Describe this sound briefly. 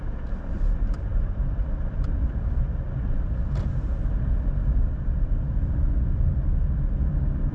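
Car driving along the road: steady low engine and road rumble.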